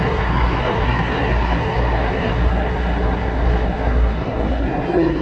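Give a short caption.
Electric commuter train running through a tunnel, heard from inside the car: a steady rumble of wheels on the rails, with the traction motors' whine slowly falling in pitch as the train slows.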